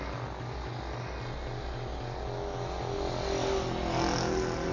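Small motor scooter's engine running as it is ridden, a low even pulsing, with a higher hum joining about three seconds in.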